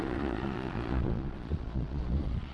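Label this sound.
train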